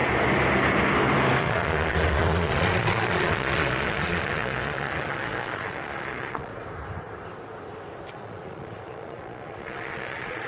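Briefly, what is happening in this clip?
Two motor vehicles passing by on the road, one after the other: each engine and its tyre noise grows louder, peaks and fades away.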